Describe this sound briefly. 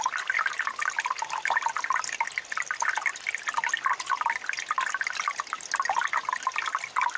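Shallow mountain stream trickling over rocks: a steady, busy babble of small splashes and drips.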